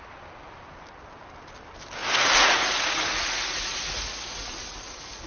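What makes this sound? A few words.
firecracker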